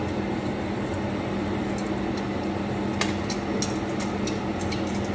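Spam frying in a lidded pan on a gas stove under a steady mechanical hum, with a handful of sharp spattering pops in the second half.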